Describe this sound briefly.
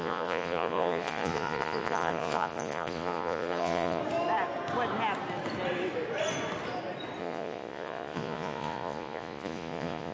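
Basketball bouncing on a hardwood gym floor as it is dribbled, under a constant clamour of voices echoing around the large hall.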